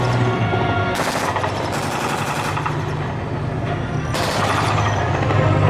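Several bursts of rapid automatic gunfire, machine-gun blank fire in a staged battle demonstration, over the steady low drone of vehicle engines.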